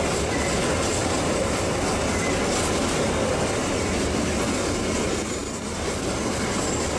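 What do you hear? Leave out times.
Empty coal hopper wagons of a long Babaranjang coal train rolling slowly past on a curve, a steady rumble of steel wheels on the rails.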